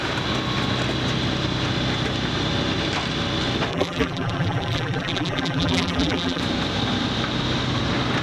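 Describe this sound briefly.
Large hydraulic excavator's diesel engine running steadily under load as it tears into a building, with a few short knocks and crunches of debris.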